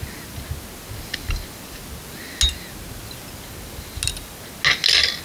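Whip-finish tool and thread being worked at a fly-tying vise to tie off the fly's head. There are a few scattered light clicks, then a short louder clatter about four and a half seconds in.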